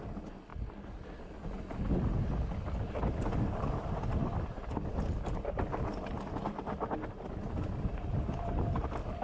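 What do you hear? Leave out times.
Polygon Siskiu T8 mountain bike descending a steep, loose, rocky trail: tyres crunching over gravel and rock with constant quick rattles and knocks from the bike, and wind buffeting the microphone.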